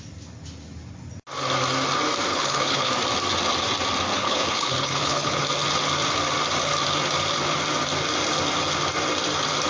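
Electric countertop blender running at a steady speed, pureeing watermelon chunks into juice, with a constant motor whine. It starts abruptly about one and a half seconds in.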